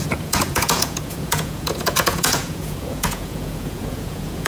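Typing on the Anyware PhoneBook's built-in laptop-style keyboard: a quick, irregular run of keystrokes over the first two and a half seconds, then a couple of single taps.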